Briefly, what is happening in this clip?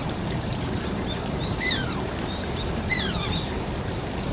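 Asian small-clawed otter squeaking.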